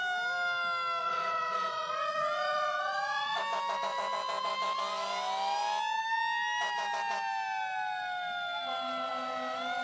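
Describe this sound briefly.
Several emergency-vehicle sirens sounding together, their wails gliding up and down and overlapping.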